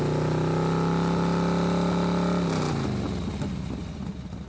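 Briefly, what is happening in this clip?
Motorcycle engine revving up and holding steady high revs.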